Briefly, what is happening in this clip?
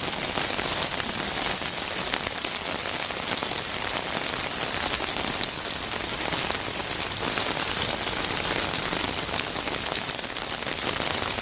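Heavy rain falling steadily: an even hiss with many scattered drop ticks.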